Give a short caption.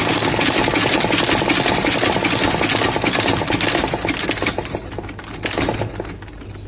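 Shoe sole stitching machine running, a rapid, even clatter of needle strokes as it stitches along the edge of a leather sole.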